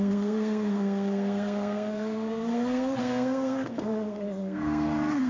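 R2 rally car engines at high revs. A Ford Fiesta R2 on a gravel stage holds a high, slowly rising engine note for about three seconds before it breaks off. About four and a half seconds in, another rally car's engine comes in high and its pitch falls near the end.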